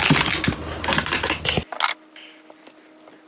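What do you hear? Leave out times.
Hands handling a small wooden board and hand tools on a desk: rustling and scattered clicks and taps.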